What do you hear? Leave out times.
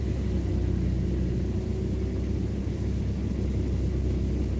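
Scania K410 coach's DC13 inline-six diesel engine running under way, heard from inside the lower deck.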